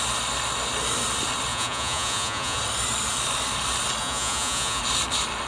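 Small jeweler's soldering torch burning with a steady, quiet hiss while its flame heats a gold piece to flow hard solder.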